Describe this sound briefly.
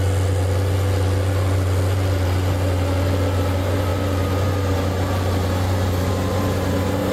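Case IH Puma 180 CVX tractor's six-cylinder diesel engine running steadily.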